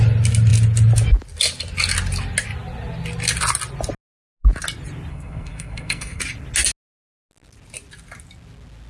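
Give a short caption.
Eggs being cracked on the rim of a glass bowl: faint sharp taps and crackling of shell.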